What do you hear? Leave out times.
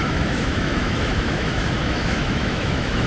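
Steady wind buffeting the microphone over the continuous wash of surf, heavy in the deep range.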